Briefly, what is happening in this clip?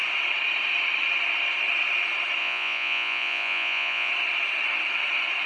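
Oxy-acetylene torch with a number three tip burning in a steady, even hiss against the aluminum fins of a condenser coil, melting the fins away to expose the copper tube beneath.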